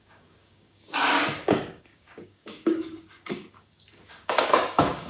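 Kitchen handling sounds: a brief rustle and knocks from a wooden salt box, then clatters near the end as the Thermomix's plastic lid is unlocked and lifted off its steel mixing bowl.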